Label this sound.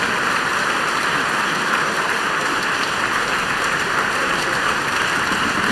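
audience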